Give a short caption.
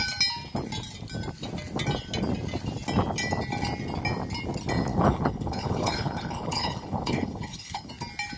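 Bells (cencerros) on grazing sheep clinking irregularly as the animals move about.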